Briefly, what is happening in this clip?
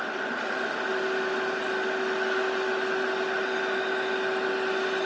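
Steady airliner cabin noise: a constant rush and hum with fixed tones.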